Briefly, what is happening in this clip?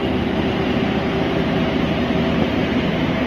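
Steady rushing of a large ventilation fan running in a paint finishing shop.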